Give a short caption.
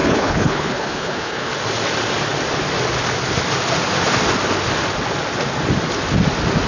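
Wind buffeting the microphone over the steady wash of small sea waves.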